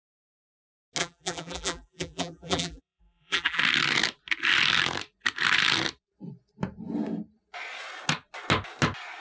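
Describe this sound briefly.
Small magnetic balls clicking and snapping against each other as they are handled and pulled apart, a run of sharp separate clicks.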